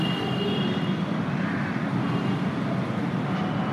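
Steady background rumble of town traffic, with a faint high whine in the first second or so.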